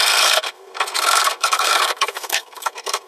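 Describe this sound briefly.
Handling noise from a person moving about and working on parts.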